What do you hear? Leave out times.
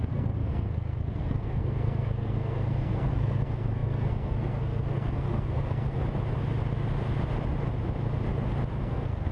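Motorcycle engine running at road speed under wind rush on the microphone.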